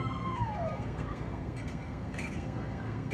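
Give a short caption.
A single high-pitched wordless call from a young child.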